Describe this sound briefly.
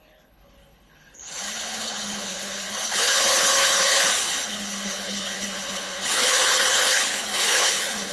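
Power drill boring a pilot hole into a wooden board with a twist bit.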